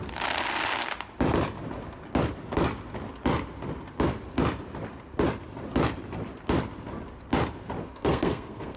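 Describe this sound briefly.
Fireworks display.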